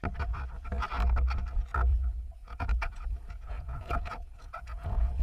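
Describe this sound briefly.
Muffled underwater noise picked up by a camera in a waterproof housing as a spearfisher swims.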